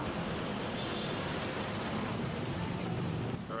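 Loud, steady city street traffic noise: vehicle engines and tyres passing on the road. A man's voice starts near the end.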